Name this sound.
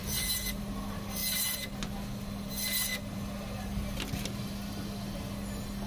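band saw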